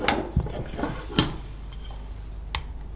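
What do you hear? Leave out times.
Irregular small clicks and light knocks as a motorcycle indicator and its cable are handled and fitted into a tail tidy bracket on a wooden workbench.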